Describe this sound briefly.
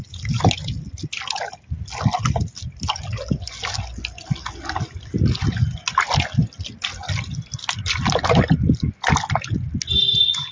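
A hand mixing raw meat pieces with turmeric in a metal pot: irregular wet squelching and slapping as the meat is squeezed and turned.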